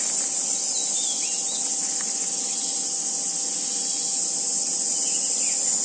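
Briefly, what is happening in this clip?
Steady high-pitched insect chorus shrilling without a break.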